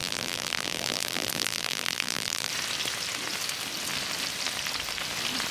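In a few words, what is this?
frying pan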